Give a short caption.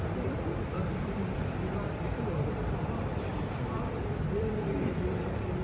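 Airport terminal background noise: a steady low hum of the hall with distant, indistinct voices.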